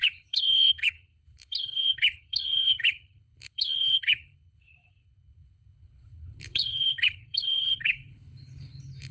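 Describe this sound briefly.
A caged prenjak singing loud, sharp chirps in quick pairs and triples.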